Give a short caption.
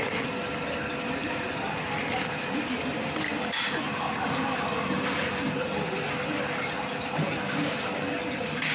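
Ramen shop ambience: a steady wash of running water from the kitchen.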